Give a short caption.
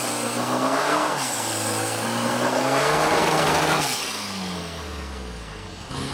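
Diesel engine of a pro-street 4x4 drag truck revving hard and loud, its pitch rising and falling several times.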